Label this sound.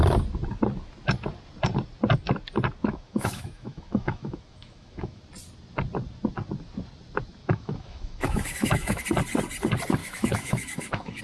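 kayak hull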